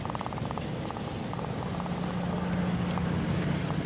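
Bicycle ridden over paving stones, the rear freewheel ticking rapidly in runs as the rider coasts. A steady low hum comes in about halfway through.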